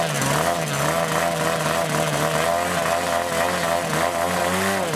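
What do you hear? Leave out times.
Engine of a large-scale RC model airplane running on the ground, its pitch rising and falling again and again as the throttle is worked up and down.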